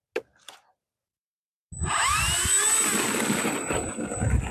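Electric 900 kV brushless motor and propeller of an FMS 1100 mm PC-21 RC plane throttling up for the takeoff roll. A couple of faint clicks come first. About one and a half seconds in, a rising whine starts as the motor spools up, then settles into a steady high whine over the rush of the prop, easing slightly near the end.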